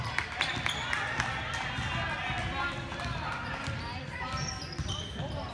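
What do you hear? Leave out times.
Basketball being dribbled on a hardwood gym floor during a game, with voices from the crowd and players echoing in the gym.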